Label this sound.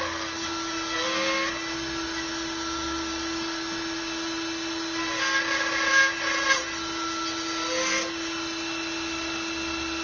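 router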